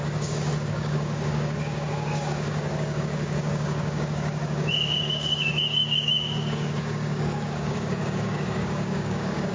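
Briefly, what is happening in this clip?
Steady low drone of a train's diesel engine running at a station platform.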